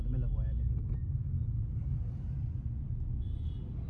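Steady low rumble of engine and tyre noise inside the cabin of a manual petrol Maruti Brezza on the move, with the 1.5-litre four-cylinder petrol engine running under way.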